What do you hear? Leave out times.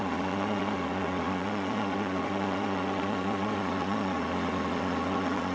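SAME Titan 190 tractor's six-cylinder turbo diesel running steadily under the heavy load of pulling a two-furrow plough.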